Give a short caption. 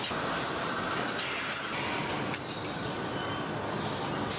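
Stainless steel bottle-forming machinery running: presses and dies shaping the necks of thermos bottle bodies, with a constant hiss and scattered clicks.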